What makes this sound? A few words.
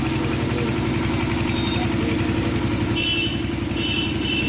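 motor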